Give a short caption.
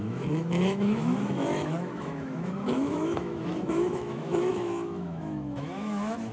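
Car engine revving up and down over and over, with tyres squealing and skidding, as a car does burnouts or donuts on the pavement.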